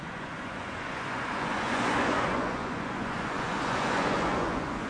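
Cars passing one after another in slow street traffic: tyre and engine noise swelling and fading, loudest about two seconds in and again about four seconds in.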